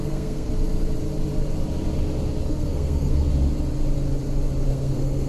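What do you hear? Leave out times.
City bus engine and road noise heard from inside the passenger cabin while under way: a steady low drone.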